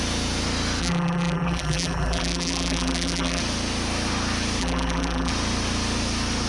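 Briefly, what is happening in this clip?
Petrol pressure washer with a 13-horsepower engine running under load while its gun drives water and sand through a wet-blasting attachment, a steady hiss of spray over the engine hum.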